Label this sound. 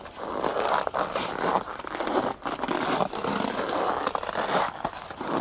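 footsteps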